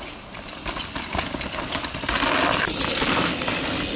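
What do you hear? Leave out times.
Mountain bike riding fast down a dirt trail: tyres rolling and the bike rattling with many small knocks over bumps and roots, with wind rushing on the microphone.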